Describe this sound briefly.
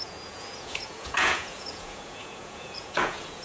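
Cake-doughnut dough being worked in a stainless steel bowl.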